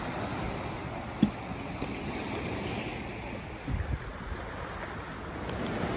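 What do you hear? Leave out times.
Steady wash of small waves on a sandy beach with wind on the microphone and a few thumps.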